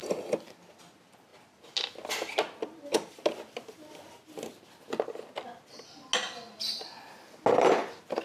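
Metal tools and parts being handled in a workshop: a string of short clinks, clicks and knocks, with one louder clunk about seven seconds in.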